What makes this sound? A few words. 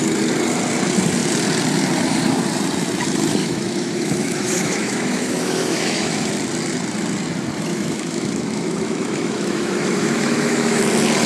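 kart engine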